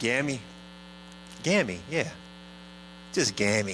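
A man's voice making three short wordless sounds close to the microphone, each rising and falling in pitch, over a steady electrical hum.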